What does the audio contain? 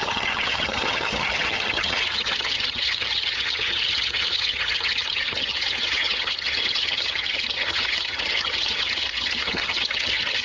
Soundscapes > Urban
Chorro de agua sobre cantaro - El Salvador
Water running and hitting on ceramic in Ecoparque El Espino, La Libertad, El Salvador, next to the volcano of San Salvafdor.
america, central, el, park, salvador, san, water